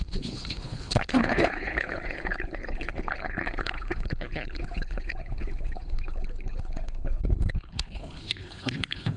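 Water rushing and gurgling around a camera pushed underwater on a pole, with many short clicks through it; it quietens somewhat about eight seconds in.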